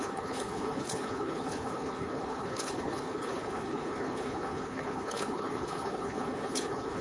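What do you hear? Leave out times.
Crabs and vegetables cooking in a nonstick wok on an induction cooktop.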